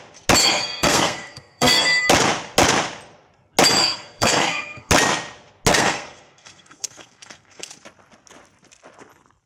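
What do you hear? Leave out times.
Semi-automatic pistol fired in fast strings of shots at steel targets, with the steel plates ringing on hits.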